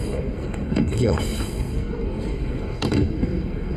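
Electrically operated charging-port flap on an Audi e-tron GT's front wing being opened: a short motor whir, then a sharp click about three seconds in.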